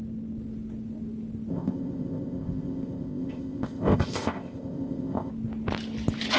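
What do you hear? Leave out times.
Irregular sharp clicks and knocks over a steady low hum.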